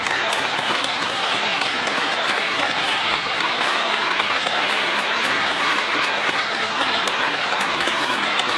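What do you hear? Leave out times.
A congregation applauding steadily in a church.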